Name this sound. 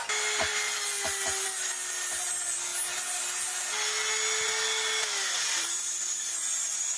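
rotary tool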